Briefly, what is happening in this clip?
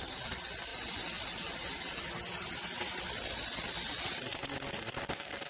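Electric arc welding on steel.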